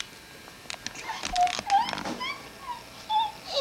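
Scattered sharp clicks and knocks with a few short, high squeaky sounds in the middle, and a voice starting just at the end.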